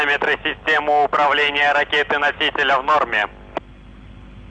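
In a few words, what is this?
speech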